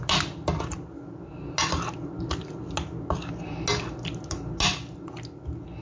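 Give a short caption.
Raw chicken pieces being turned and squished in a thick yogurt-and-spice marinade.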